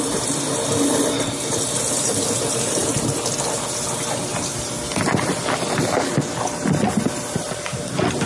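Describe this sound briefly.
Kitchen faucet running into a stainless steel sink.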